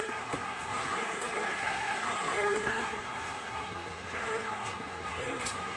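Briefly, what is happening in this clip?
Inexpensive remote-controlled electric winch motor running with a steady whine as it pulls the riding mower in for loading.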